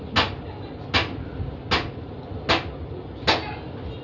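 Sharp, loud taps, about one every 0.8 seconds, from a thin strip or stick striking the plastic case of a lead acid battery at its patched spot.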